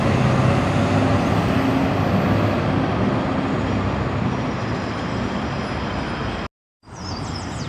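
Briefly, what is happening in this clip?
Diesel city buses running as they drive through a bus terminal, with an engine rumble and traffic noise.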